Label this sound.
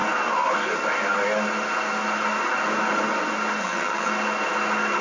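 aircraft engine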